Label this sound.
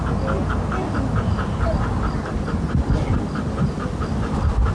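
dog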